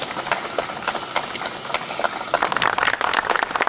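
Outdoor crowd applauding. Scattered noise gives way to a burst of loud, dense clapping about two and a half seconds in.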